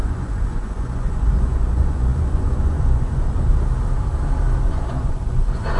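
Car driving on a road, heard from inside the cabin: a steady low rumble of engine and tyre noise, with a brief louder rush of noise about five and a half seconds in.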